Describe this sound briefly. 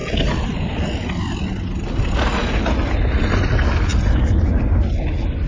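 Wind buffeting a chest-mounted action-camera microphone, mixed with a mountain bike's tyres rolling over dirt singletrack.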